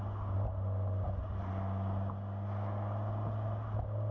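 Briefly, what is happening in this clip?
Motorcycle engine under way, heard from the bike with wind rushing over the microphone.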